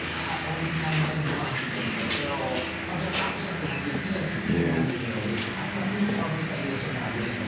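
People talking in the background over a steady noise, with a few light knocks.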